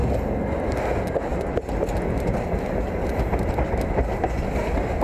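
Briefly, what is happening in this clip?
Moving freight train running over the rails close up, a steady heavy rumble and clatter of wheels and wagons.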